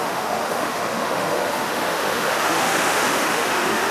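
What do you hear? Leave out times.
Rushing river rapids.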